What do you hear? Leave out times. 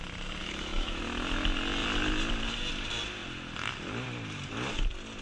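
Off-road motorcycle heard from on the bike, ridden hard on a dirt track.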